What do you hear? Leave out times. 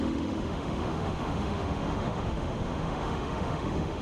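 Keller Crono 110 scooter's 110 cc engine accelerating.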